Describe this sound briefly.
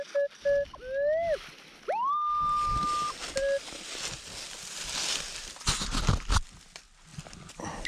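Minelab Equinox 800 metal detector giving target tones as its coil sweeps over dry stalks: a few short low beeps, a rising tone and a held higher tone, signalling buried metal.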